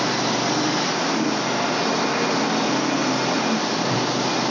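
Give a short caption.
Portable band sawmill running steadily, its engine and band blade sawing a pine log into a cant; an even, unbroken noise with a low hum underneath.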